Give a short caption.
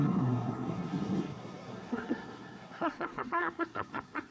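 A car drives through deep floodwater with a rushing splash and a low engine hum.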